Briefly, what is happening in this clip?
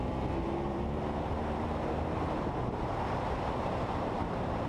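Motorcycle engine on the move, its revs rising and falling again and again through the bends, over a steady rush of wind.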